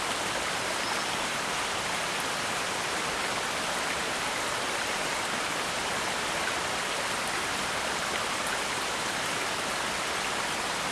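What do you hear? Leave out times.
A river running over a stony bed: a steady, even rush of flowing water.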